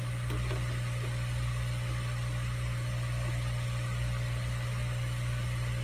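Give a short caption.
Steady low machine hum.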